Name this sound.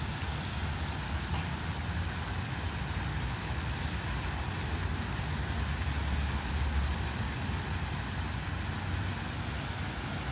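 ambient noise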